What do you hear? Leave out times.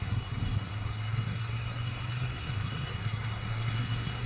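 Motorcycle engine running steadily while riding slowly along a wet, waterlogged street.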